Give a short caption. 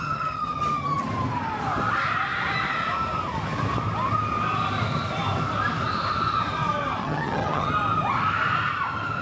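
Roller coaster riders screaming and whooping, a quick run of rising-and-falling yells one after another, over the low rumble of the coaster train.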